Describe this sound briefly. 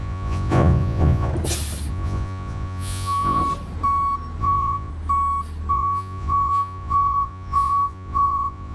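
Garbage truck's diesel engine running steadily, with several sharp air-brake hisses.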